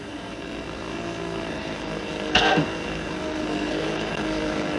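Aircraft engine droning steadily, with a brief vocal sound about two and a half seconds in.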